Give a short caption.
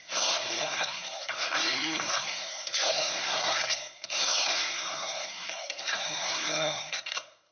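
Stick (immersion) blender motor whirring in a bowl of cream as it churns into butter, its pitch sagging and rising as the thickening butter loads the blade, with frequent knocks.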